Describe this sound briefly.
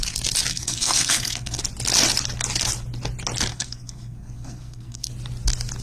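Foil trading-card pack wrappers being torn open and crinkled by hand, in three spells of tearing and rustling.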